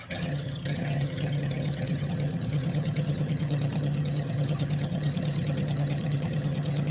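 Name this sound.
tractor engine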